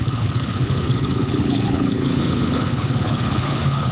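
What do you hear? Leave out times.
Engine of a small road vehicle running steadily while driving along a paved road, a constant low hum with road and wind noise over it.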